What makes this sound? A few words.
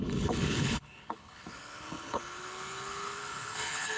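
rotary tool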